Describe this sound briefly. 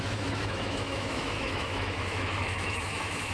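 Diesel-hauled passenger train running past close by: a steady low diesel engine hum under the rushing noise of the wheels on the rails.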